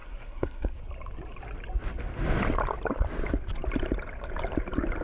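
Underwater sound picked up through an action camera's waterproof housing: a low, muffled rumble of moving water with scattered clicks and gurgles, and a brief hiss about two and a half seconds in.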